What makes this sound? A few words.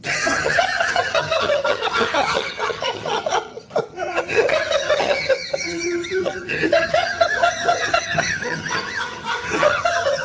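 laughter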